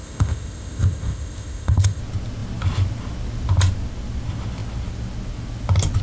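A few scattered, faint clicks of a computer mouse and keyboard as blocks are selected and deleted in an editor, over a low steady hum.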